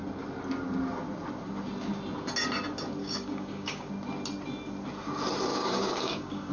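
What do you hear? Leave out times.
Eating at a table: a few light clicks of chopsticks and tableware.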